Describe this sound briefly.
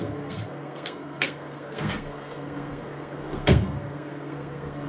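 A few sharp wooden knocks and clunks as quick-grip bar clamps are handled against a plywood box.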